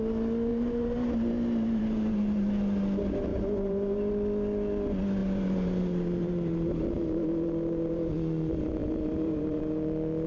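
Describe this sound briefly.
Inline-four engine of a 2024 Kawasaki Ninja ZX-4RR breathing through an Austin Racing aftermarket muffler, heard from the rider's seat while riding.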